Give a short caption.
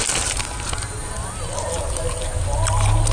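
Close-up chewing and biting of crunchy food, with sharp crunches and clicks scattered throughout and light crinkling of plastic bags.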